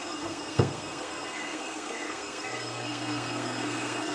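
Electric stand mixer running steadily at speed, whipping chantilly cream. A single knock sounds about a second in, and a low steady hum joins under the whirring in the second half.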